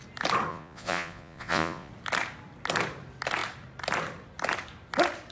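Crowd clapping together in a steady rhythm, just under two claps a second, to spur on a street performer's stunt. A brief voice is heard near the end.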